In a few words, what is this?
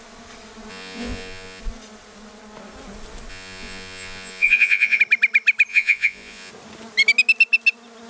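whimbrel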